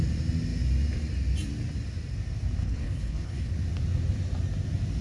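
Suzuki Jimny's engine running low and steady as the small 4x4 rolls slowly past across gravel, heard mostly as a deep rumble.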